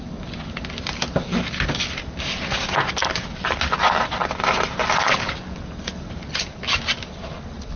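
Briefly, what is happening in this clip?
Paper handling: a round sticker pressed onto a large white envelope, a paper backing strip peeled, and printed label sheets lifted and shuffled.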